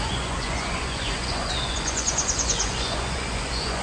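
Birds calling over steady outdoor background noise: several short downward-sliding whistles, and about two seconds in, a quick trill of about eight high notes.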